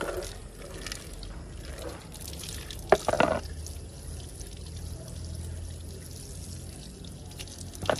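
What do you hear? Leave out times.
Water splashing and trickling, with a few sharp knocks at intervals.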